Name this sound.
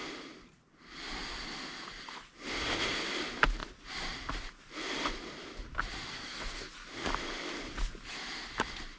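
breathing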